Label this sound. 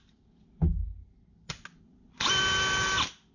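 cordless drill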